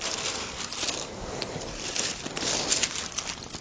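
Thin tissue-paper sewing pattern pieces rustling and crinkling irregularly as hands lift, slide and lay them over one another.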